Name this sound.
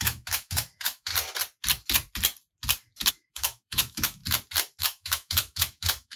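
clicks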